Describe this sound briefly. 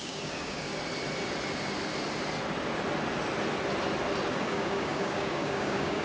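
Plastic-film shrink wrapping machine running: a steady mechanical hum.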